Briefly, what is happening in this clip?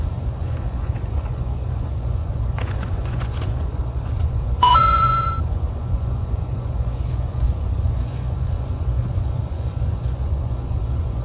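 Night insects, crickets, trilling steadily over a low hum.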